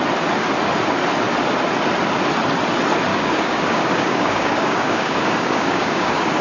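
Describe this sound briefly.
River water rushing over rocks in a shallow rapid.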